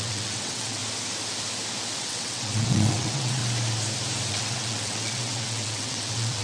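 Toyota 4Runner's engine running as it crawls through a shallow creek, heard as a steady low hum that swells about two and a half seconds in and again near the end, under a steady hiss.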